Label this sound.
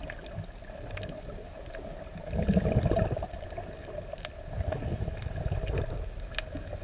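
underwater water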